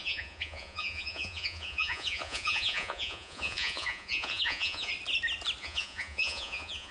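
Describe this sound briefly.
Young chicks and ducklings peeping constantly, a dense chorus of short, high peeps. Scattered sharp clicks from beaks pecking grain in the plastic feed tray run underneath.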